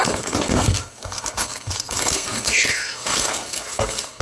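Plastic shrink-wrap on a sealed trading card box crinkling and tearing as it is pulled off, with a sharp click about four seconds in.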